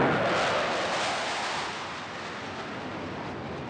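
Formation of military aircraft flying low overhead: a broad rushing engine noise, loudest at the start and slowly fading as the planes pass.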